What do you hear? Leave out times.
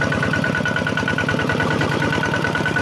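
Single-cylinder diesel engine of a Kubota two-wheel walking tractor running under load as it pulls a plough through the soil.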